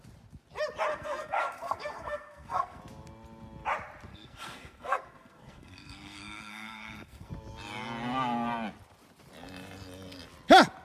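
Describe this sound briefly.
Range cattle mooing and bawling.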